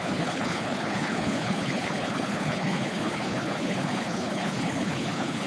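Heavy surf from a large hurricane swell breaking: a steady, even wash of crashing waves and white water.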